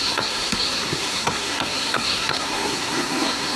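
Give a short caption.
A blade chopping on a wooden log used as a chopping block.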